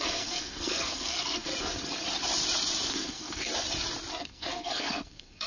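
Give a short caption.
Curd poured into a boiling tomato-onion masala in a large aluminium pot and stirred in with a steel ladle.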